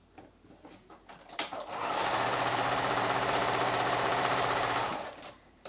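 Electric sewing machine stitching a seam that joins patchwork squares: after a few small handling clicks and a sharp click about one and a half seconds in, the machine runs at a steady speed for about three and a half seconds, then stops, with a few light clicks after.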